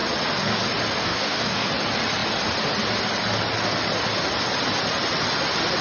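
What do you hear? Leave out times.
Waterfall pouring into a rock plunge pool.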